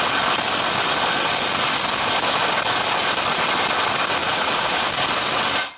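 JLD cordless 48 V impact wrench, set to 1000 N·m, hammering continuously on a large M24 nut, with a steady high whine. It stops briefly about five and a half seconds in, then starts again.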